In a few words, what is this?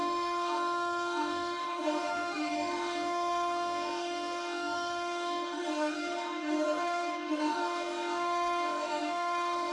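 goal horn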